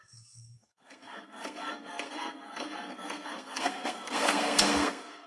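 HP DeskJet 3639 inkjet printer starting up and feeding and printing a page. The faint mechanical running starts about a second in, grows louder, and has a steady hum near the end.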